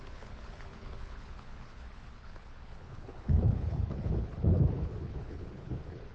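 Steady rain against a window, with thunder rumbling in twice about halfway through.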